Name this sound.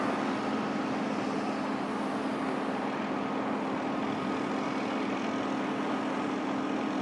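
sawmill machinery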